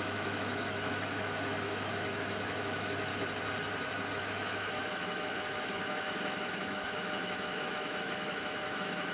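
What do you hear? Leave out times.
A few faint clicks as a lathe tool post and tool holder are handled.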